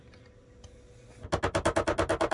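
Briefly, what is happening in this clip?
Hand adjustment of a homemade plywood band saw's tilt mechanism.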